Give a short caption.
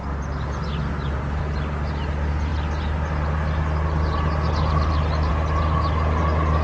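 Small birds chirping repeatedly.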